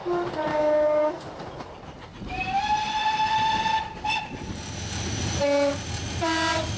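A diesel locomotive's two-tone horn sounds once, a short high note dropping to a longer low one. Then a steam locomotive's whistle slides up and holds one shrill note for under two seconds, followed by a short extra toot. Then another two-tone horn sounds low then high over the low rumble of a moving train.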